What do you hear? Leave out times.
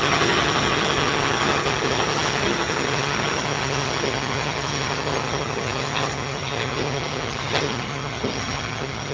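Zetor 7745 Turbo tractor's turbo diesel engine running steadily under load as it tows a land roller. The sound grows gradually fainter as the tractor moves away.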